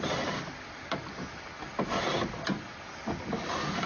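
Metal hanging hooks sliding along a ceiling-mounted rail: short scraping slides with sharp clicks, the loudest click about two-thirds of the way through.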